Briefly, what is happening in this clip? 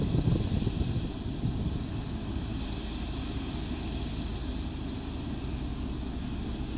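Diesel engine of an Ammann ASC100 single-drum soil compactor running steadily as the roller drives over aggregate.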